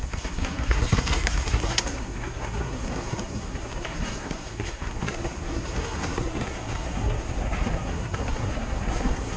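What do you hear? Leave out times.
Mountain bike descending a dirt forest singletrack: tyres rolling over dirt and roots with irregular clicks and knocks of chain slap and rattling parts, over a steady low rumble of wind on the camera's microphone.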